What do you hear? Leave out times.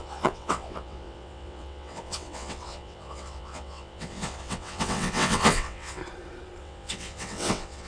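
Thick frost buildup in a freezer being scraped and broken off with a small hand scraper, in irregular crunching strokes mixed with sharp clicks and a few longer rasping scrapes.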